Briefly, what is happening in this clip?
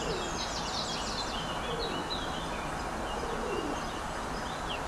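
Outdoor birdsong: many short, high chirps keep going throughout.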